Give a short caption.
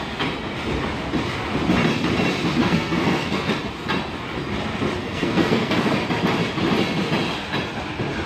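Slow CSX coal train's freight cars rolling past, wheels clacking over the rail joints.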